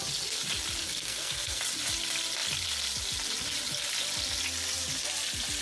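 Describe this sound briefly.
Carrots and broccoli sizzling in oil in a frying pan, a steady hiss with small crackles.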